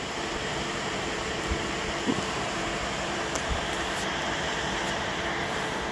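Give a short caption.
Small cooling fan on the driver's heatsink running steadily, with a faint steady hum from the running circuit.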